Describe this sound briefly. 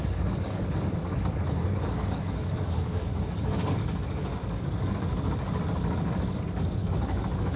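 Small engine of a monorail car running steadily with a low rumble as the car travels along a steep, winding track.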